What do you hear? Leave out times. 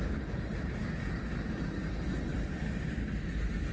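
Cars of a long mixed freight train (tank cars, covered hoppers, centerbeam flatcars) rolling past: a steady, heavy rumble of steel wheels on rail.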